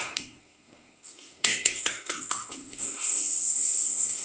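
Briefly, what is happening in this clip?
Oiled hands pressing and spreading msemen dough thin on a smooth tiled work surface.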